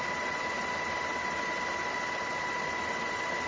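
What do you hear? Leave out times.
Steady engine noise with a constant high whine.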